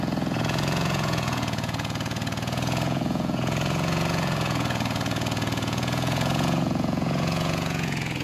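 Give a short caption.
Two-wheel walking tractor's single-cylinder diesel engine running loudly under load.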